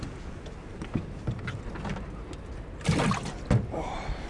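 Handling noises in a small fishing boat as a crappie is put into the livewell: a few light taps, a louder clatter about two and a half seconds in and a sharp knock just after, then a short wash of water.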